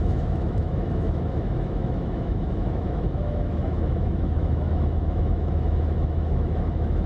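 Steady cabin noise inside an Airbus A330-200 airliner taxiing from the gate: an even rumble from the running jet engines and cabin air, with a constant low hum underneath.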